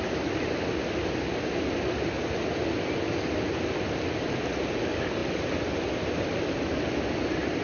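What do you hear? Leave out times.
Steady rushing of fast-flowing floodwater, an even roar without breaks.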